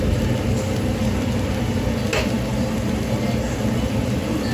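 Steady whirring hum of a kitchen exhaust fan running over the stove, with one sharp click a little over two seconds in.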